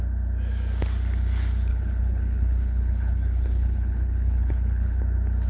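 A steady low hum, with a brief rustle and a faint click about a second in.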